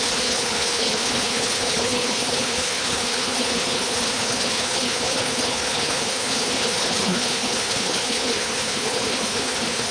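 Honeybees buzzing in a steady drone around the hive entrance, with one small tap about seven seconds in.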